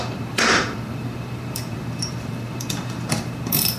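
Small metal parts clicking and clinking on a wooden workbench as a socket and spacer are handled around a caster's axle bolt. There are two sharp knocks in the first second, the second one louder, then scattered light ticks and a quick run of small clicks near the end.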